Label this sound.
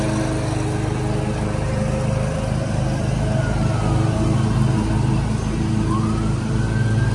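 lawn mower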